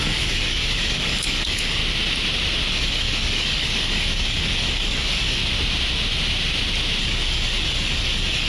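Steady outdoor hiss with two sharp clicks close together about one and a half seconds in, from a spinning reel being handled while a lure is worked.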